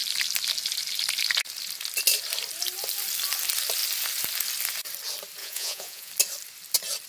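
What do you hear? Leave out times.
Sliced onions sizzling in hot oil in a steel kadhai (wok), stirred with a metal spatula that scrapes and clicks against the pan.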